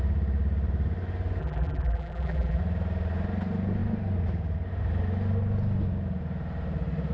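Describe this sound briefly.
2022 Polaris Ranger XP 1000 Northstar's twin-cylinder engine running at a low, steady idle, heard from inside the closed cab.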